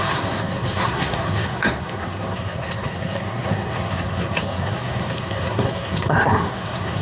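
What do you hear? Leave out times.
Beef caldereta simmering in a pot while a wooden spoon stirs it, with scattered knocks of the spoon against the pot.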